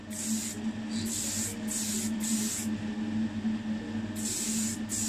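Aerosol can of black primer spraying a diecast casting in short hissing bursts, about six of them with a pause in the middle, over a steady low hum.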